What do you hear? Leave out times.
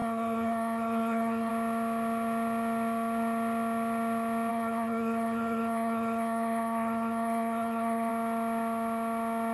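Bixler foam RC plane's brushless pusher motor and propeller running at cruise, a steady whine heard from the onboard camera.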